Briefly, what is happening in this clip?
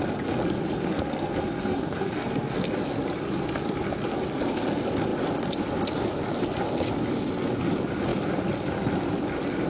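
Model freight train running along the track, heard from a camera riding on one of its wagons: a steady rattling running noise with frequent small irregular clicks.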